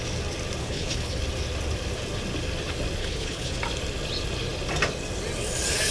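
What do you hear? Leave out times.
Food sizzling in a frying pan on a two-burner camp stove, over a steady low rumble.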